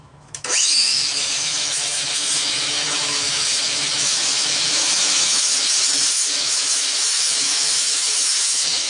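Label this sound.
angle grinder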